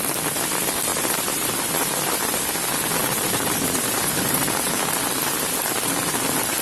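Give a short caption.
Steady rain falling on a paved road and the roadside foliage, an even, unbroken hiss.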